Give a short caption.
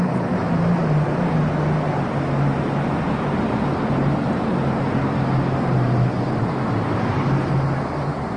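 Super stock John Deere pulling tractor's turbocharged diesel engine running at low, shifting speed, its pitch stepping up and down.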